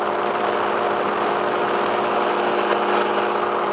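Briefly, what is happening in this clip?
Two-stroke microlight engine running in flight at a steady, unchanging pitch, heard from inside the cockpit.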